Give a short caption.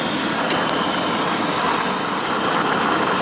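Gas camp stove burner running with a steady rushing noise under the steaming pot, its tone shifting abruptly a few times where the footage is cut.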